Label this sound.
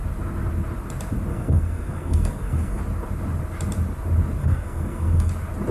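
mouse click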